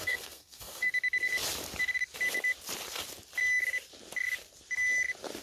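Handheld metal-detector pinpointer beeping at one high pitch in about seven short and longer bursts, one of them rapidly pulsing, as it is probed into the soil: the sign of a metal target close by, here a second buried button. Faint scraping and clicks in the leaf litter between the beeps.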